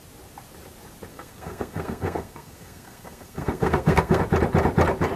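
Rapid rattling and scraping as an Atwood RV furnace's sheet-metal housing is worked at by hand to free it, in two spells, the second louder.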